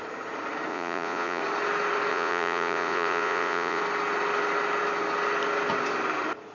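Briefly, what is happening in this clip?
Milling machine spindle running as a quarter-inch hole is drilled into a metal block.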